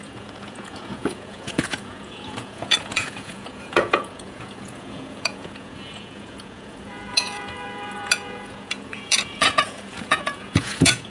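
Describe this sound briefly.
A metal spoon clinking and scraping against ceramic plates as fish is served from one plate onto another: a scatter of sharp clinks.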